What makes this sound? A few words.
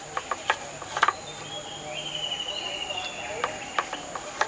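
rooster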